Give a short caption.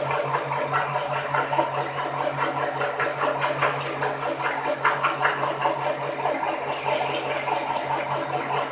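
Countertop electric blender running steadily, its blade whipping whole-egg mixture while oil is drizzled in a little at a time to emulsify it into mayonnaise.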